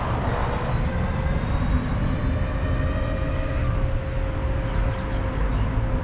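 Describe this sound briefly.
Fiido electric scooter on the move: a heavy rumble of wind and road noise on the microphone.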